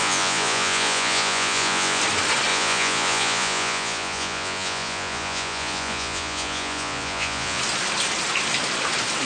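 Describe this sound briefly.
Steady rain falling on forest leaves.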